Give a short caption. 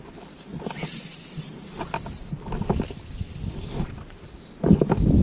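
Wind buffeting the microphone.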